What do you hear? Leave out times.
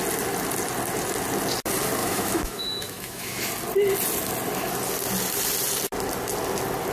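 Roti John (French bread on egg and mozzarella) frying in a little oil in a non-stick pan, with a steady sizzle.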